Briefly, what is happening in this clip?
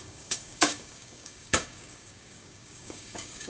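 Clothes being handled and unfolded: soft rustling of fabric, with a few short sharp rustles or snaps.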